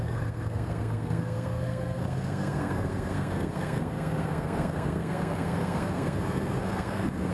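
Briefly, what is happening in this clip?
Snowmobile engine running steadily under way.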